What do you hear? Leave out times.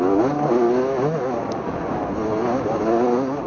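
Dirt bike engine ridden hard off-road, its revs rising and falling constantly through throttle and gear changes. A few sharp knocks cut through.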